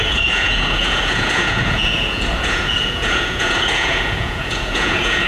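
Squash ball struck by a racket and knocking off the court walls and floor, with squeaks from players' shoes on the wooden court floor. A louder knock comes just before the end.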